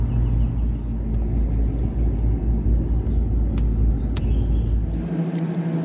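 Open wood fire burning: a steady low rumble with a couple of sharp crackles. About three-quarters of the way through, the rumble cuts off and a steady low hum follows.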